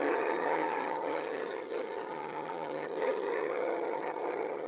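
Simulated engine note played by a Traxxas sound system fitted in an RC monster truck, its pitch wavering up and down as the truck drives.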